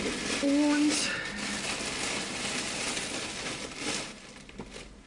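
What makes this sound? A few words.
packaging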